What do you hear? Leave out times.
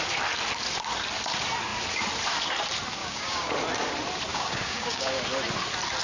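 Sharp slaps of a small rubber handball against the wall and the court, mixed with sneakers scuffing and the players' voices.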